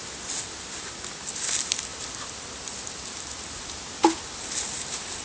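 Rustling and crinkling of a black winter hive wrap being folded and handled by hand, in short scattered bursts, with a single sharp knock about four seconds in.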